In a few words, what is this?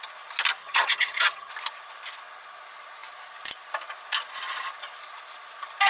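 table saw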